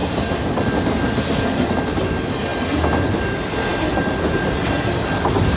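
Double-stack container cars of a CN freight train rolling past close by: a steady rumble and clatter of steel wheels on the rails.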